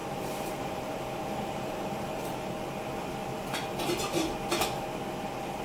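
Lid of a stainless-steel cooking pot being handled, with a few sharp metallic clinks about four seconds in, over a steady hum.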